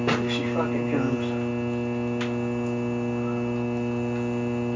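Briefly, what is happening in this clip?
Old air-conditioner compressor humming steadily on mains power while it overheats and smokes.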